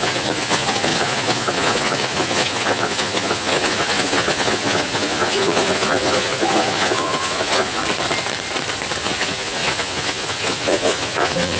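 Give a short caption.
Heavy monsoon rain falling steadily, with many individual drops striking close by.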